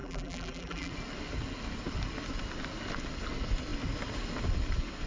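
Bike tyres rolling over a rough gravel trail, with small crunches and crackles and a low rumble of wind buffeting the camera microphone.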